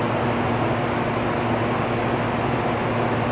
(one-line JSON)
{"title": "Wilsons Ct, Belfast, UK - The Entries", "date": "2020-03-27 14:40:00", "description": "A hidden gem between buildings and stores, having local bars and pubs that will have your locals or tourist wondering about trying to figure out where they may be within the city. Or just a casual shortcut between streets, to get to one place just a little quicker. This has been overtaken by the noise of generators and there is no longer any drunken chatter in these passages.", "latitude": "54.60", "longitude": "-5.93", "altitude": "7", "timezone": "Europe/London"}